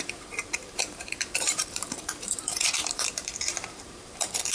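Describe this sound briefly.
Small Swiss Army knife scissors snipping through thin tin-can metal: an irregular run of sharp clicks and crisp cuts.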